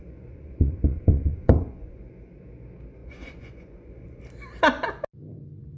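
Four sharp knocks in quick succession about half a second in, then near the end a short cat meow that falls in pitch.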